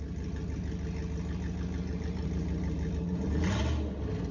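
Jeep Grand Cherokee V8 running with the muffler cut off, so the exhaust exits straight from the headers and downpipe; it idles loudly and is revved briefly about three and a half seconds in.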